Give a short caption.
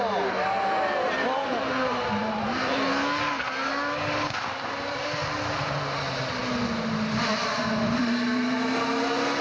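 Peugeot 207 rally car engine revving hard through the gears, its pitch climbing in each gear and dropping at every shift as the car drives past.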